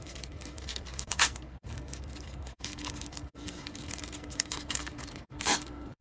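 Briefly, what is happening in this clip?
Packaging being handled: rustling, scraping and tearing, with many sharp snaps and clicks. It stops and starts abruptly again and again.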